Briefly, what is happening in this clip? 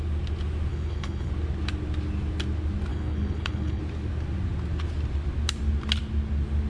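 Air handler blower running with a steady low hum, the HVAC unit on and moving return air. A few light plastic clicks from the thermostat being handled.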